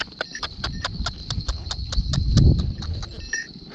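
A fast, even run of sharp clicks, about seven a second, while a horse is ridden at a walk, with a low rumble near the middle. The clicks stop about half a second before the end.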